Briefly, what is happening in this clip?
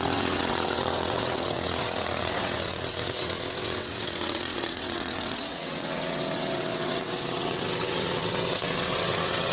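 Gas-powered string trimmer running at high throttle while cutting grass.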